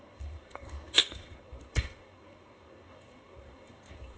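A few scattered computer keyboard key presses, with two sharper clicks about one and two seconds in, then near quiet.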